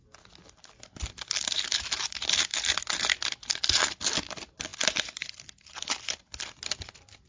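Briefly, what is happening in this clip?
Foil trading-card pack wrappers being torn open and crinkled, along with cards being flicked and slid against each other as they are sorted.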